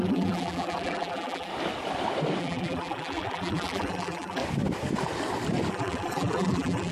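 Wind blowing on the microphone over small waves lapping against a rocky, weedy shoreline, with a few low gusts buffeting the microphone about four and a half seconds in and near the end.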